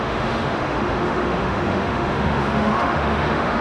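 Low, steady rumble of a train approaching in the distance, growing slightly louder.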